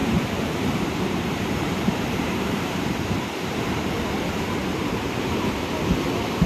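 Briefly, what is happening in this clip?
A river in flash flood, its muddy water rushing and churning past the bank.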